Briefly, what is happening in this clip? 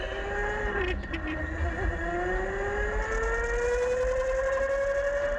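Go-kart motor heard from on board, its whine climbing steadily in pitch as the kart accelerates.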